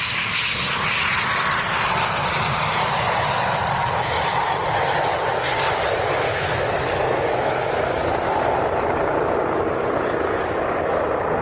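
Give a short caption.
Loud aircraft engine noise as a plane passes close by, its pitch falling as it goes.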